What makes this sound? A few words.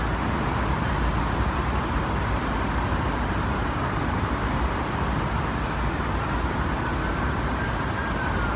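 siren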